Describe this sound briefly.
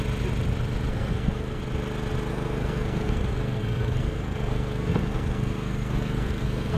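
An engine aboard a small fishing boat running steadily at an even pitch, with a few light knocks over it.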